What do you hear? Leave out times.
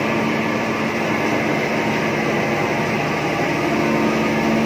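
Single-stage rice mill running steadily under electric-motor drive: a continuous machine hum with a dense rushing noise from the huller, belts and fans.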